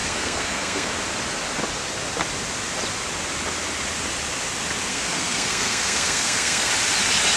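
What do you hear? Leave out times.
Water rushing out through the sluice gates of a canal dam.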